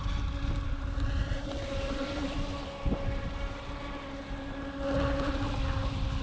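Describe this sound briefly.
UDIRC Arrow RC speedboat's electric motor running with a steady whine that swells and fades a little as the boat turns across the water.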